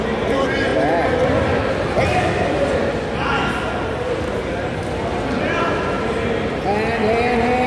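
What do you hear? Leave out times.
Shouting voices over the hubbub of a large gym hall.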